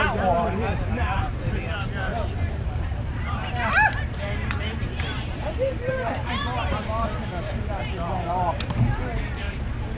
The College of New Jersey, Pennington Road, Ewing Township, NJ, USA - Flag Football
Monday Flag Football Game